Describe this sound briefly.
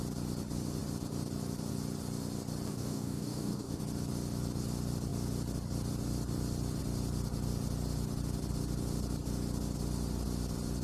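Steady low electrical hum with hiss over it, unchanging throughout: the background noise of a silent film's transfer, with no other sound.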